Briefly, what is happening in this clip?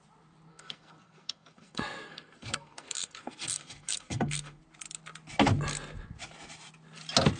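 Small hand ratchet clicking in short bursts of quick clicks as it turns a bolt, with metal clinks of the socket and tool between the bursts.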